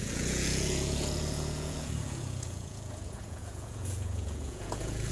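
Engine of a motor vehicle passing, a low rumble that swells about half a second in and again near the end.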